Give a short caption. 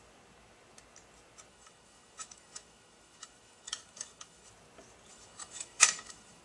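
Small hard parts clicking and tapping as a lawn mower carburetor's spacer bar is worked onto its mounting bolts.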